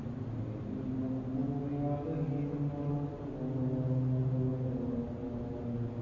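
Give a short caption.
Male voices chanting in long held notes, the pitch stepping from one held note to the next.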